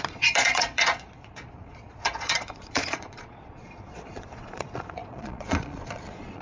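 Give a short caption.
Metal clinking and clanking as a mini bike's muffler and exhaust are worked loose by hand and with tools: irregular sharp clicks and knocks.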